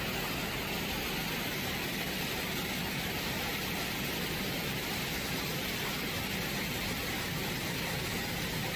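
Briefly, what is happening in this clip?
Shallow stream water flowing over rocks, a steady rush of running water.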